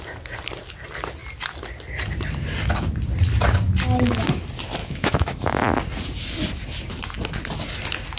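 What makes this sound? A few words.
footsteps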